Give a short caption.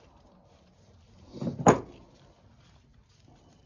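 Gloved hands handling exhaust heat wrap around a motorcycle exhaust pipe: scattered light clicks and rustles.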